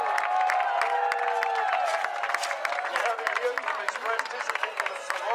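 Crowd cheering and clapping: many voices shouting at once over scattered sharp hand claps.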